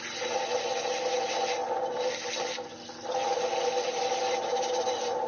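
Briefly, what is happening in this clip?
Cold tap water running from a kitchen faucet onto an unglazed clay pot as it is rinsed and scrubbed by hand: a steady rush of water on clay, with several brief dips in the sound.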